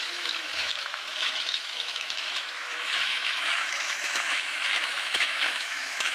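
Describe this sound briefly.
Water snails in their shells poured into a metal kadai, the shells clattering against the pan and each other.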